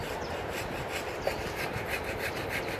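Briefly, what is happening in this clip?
Hand saw cutting wood in quick, even back-and-forth strokes.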